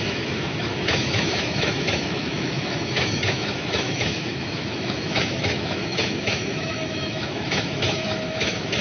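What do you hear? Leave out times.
Container freight wagons rolling past on the rails: a steady rumble of steel wheels on track, with repeated clicks and knocks as the wheels cross rail joints.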